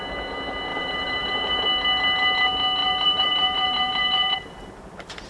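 Dutch railway level-crossing warning bell ringing rapidly, a metallic multi-tone ring, while the barriers rise. It cuts off abruptly about four seconds in as the barriers reach the top and the warning lights go out, which signals that the crossing is open again.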